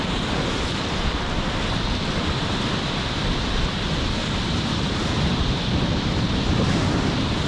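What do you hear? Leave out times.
Rushing whitewater of a Colorado River rapid, heard up close from a kayak, with water and wind buffeting the microphone.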